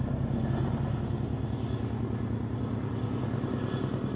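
Helicopter flying overhead, its rotor beating in a rapid, steady low pulse over the engine's drone.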